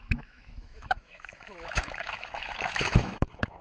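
Water splashing and sloshing right against the microphone as the camera is moved through the pool surface, with sharp knocks and clicks scattered throughout, loudest about two to three seconds in.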